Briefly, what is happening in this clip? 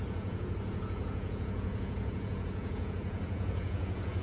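A steady low electrical or motor hum.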